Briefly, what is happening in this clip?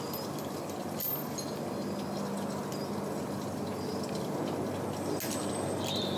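Outdoor garden background with a faint low hum, a few sharp clicks from rope and metal rigging hardware being handled, and brief bird chirps.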